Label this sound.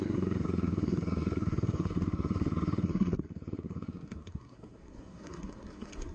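engine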